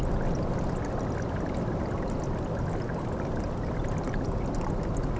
Lithuania, Utena, stream under ice
frozen stream and water running under ice
Utenos apskritis, Lietuva